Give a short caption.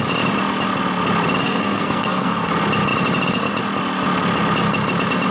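Vespa 50 Special's small two-stroke single-cylinder engine running through a Proma aftermarket exhaust, held steady near idle with its pitch wavering a little up and down.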